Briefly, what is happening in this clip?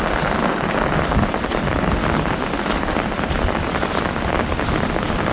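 Steady rain pattering on an umbrella held overhead.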